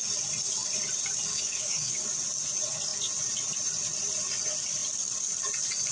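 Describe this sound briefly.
Bathroom tap running steadily into a sink, its stream splashing over an electric shaver's head held under it for rinsing.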